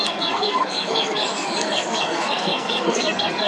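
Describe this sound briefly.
Several birds chirping and singing over a steady background of outdoor noise.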